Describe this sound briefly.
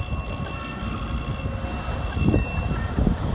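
Firehouse apparatus-bay door warning alarm sounding as a steady high-pitched tone.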